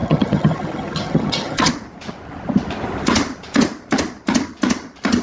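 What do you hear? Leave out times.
Pneumatic nail gun shooting brads into a plywood speaker cabinet: sharp shots in irregular runs, several in quick succession.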